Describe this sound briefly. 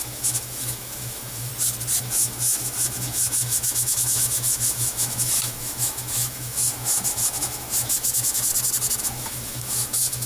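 Pencil scratching across sketchbook paper in quick, repeated drawing and shading strokes, coming in clusters with short pauses between. A steady low hum runs underneath.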